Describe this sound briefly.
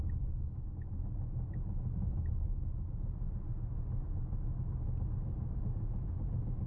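Road and tyre noise inside the cabin of a Tesla Model X electric SUV at highway speed, a steady low rumble with no engine note.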